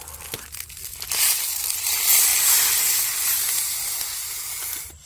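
Soft crinkling as a marinated whole chicken is handled, then about a second in a loud sizzling starts suddenly as it fries in hot oil in a wok. The sizzle fades slowly and cuts off near the end.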